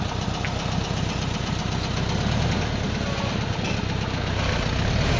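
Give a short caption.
A 1975 Volkswagen Type 2 bus's air-cooled flat-four engine running at low revs as the bus creeps slowly forward, swelling a little in level now and then.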